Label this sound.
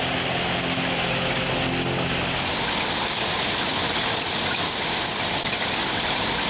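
rain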